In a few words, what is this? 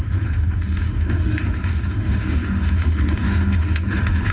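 wind noise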